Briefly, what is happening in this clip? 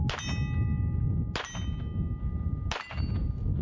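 Taurus TX22 .22 LR pistol fired without its suppressor.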